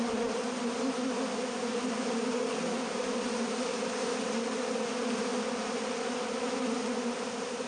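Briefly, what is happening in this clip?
Many honey bees buzzing around a hive: a steady, continuous drone that swells a little now and then as bees fly close.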